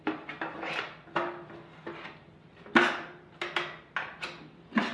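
Metal paint can lid being pried off with a screwdriver: irregular sharp metallic clicks and clinks as the tool levers at the rim, a few of them ringing briefly.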